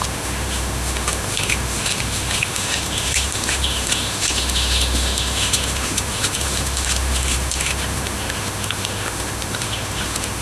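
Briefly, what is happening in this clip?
Australian kelpie gnawing and licking raw lamb spareribs on a metal crate tray.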